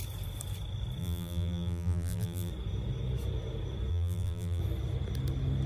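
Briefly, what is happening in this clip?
Steady low mechanical hum of a machine running nearby, with a thin high steady tone that cuts out and comes back a few times.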